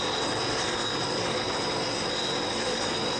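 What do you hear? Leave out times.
Monarch metal lathe running with its workpiece spinning: steady machine noise with a high, steady whine on top.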